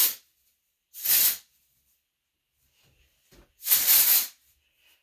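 Three short bursts from an aerosol hair-product spray can, sprayed onto hair, the last one a little longer. A soft knock comes just before the third burst.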